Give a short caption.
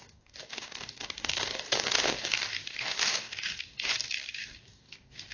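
The plastic wrapper of a Milky Way chocolate bar being crinkled and torn open by hand: an uneven, continuous rustling and crackling.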